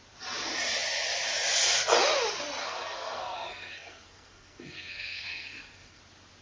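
A person's heavy breath out, long and hissing, starting about half a second in and lasting some three seconds, then a second, shorter breath about four and a half seconds in.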